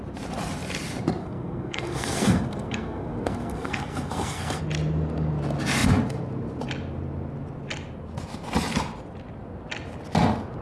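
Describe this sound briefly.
Indoor room ambience.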